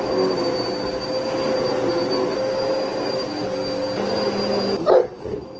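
Upright vacuum cleaner running, a steady motor whine with a high-pitched tone over it. About five seconds in there is a brief louder sound, and then the motor noise drops away for a moment.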